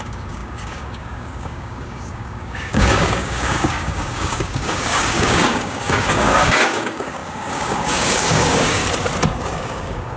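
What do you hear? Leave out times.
Cardboard boxes being handled and slid out of a car's cargo area.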